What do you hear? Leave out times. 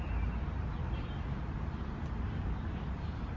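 Steady low outdoor rumble with faint, short bird chirps scattered throughout.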